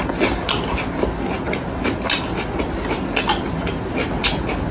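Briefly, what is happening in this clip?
Close-miked eating sounds: a person biting and chewing, with crisp crunches of raw cucumber and sharp wet mouth clicks scattered irregularly.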